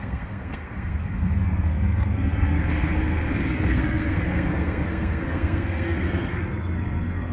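Low, steady engine rumble of a passing heavy vehicle, swelling about one and a half seconds in and then holding.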